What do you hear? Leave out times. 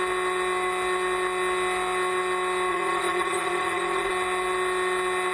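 Motor and propeller of an FPV flying wing running with a steady whine, heard through the onboard camera.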